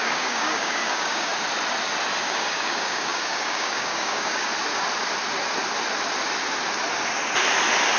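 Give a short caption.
Water of a man-made rock waterfall cascading over boulders.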